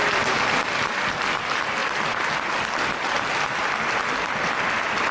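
Members of parliament applauding: many people clapping together in a dense, steady round of applause.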